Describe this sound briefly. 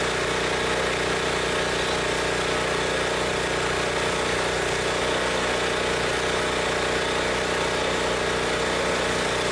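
Pressure washer's gas engine running steadily at a constant speed, driving the pump while the wand soaks the house with chlorine mix through a downstream injector.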